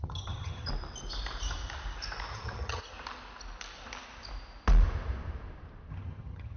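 Table tennis rally: the ball clicks off the bats and the table amid the players' quick footwork on the court floor. It ends about five seconds in with one loud thump, the loudest sound, which then dies away.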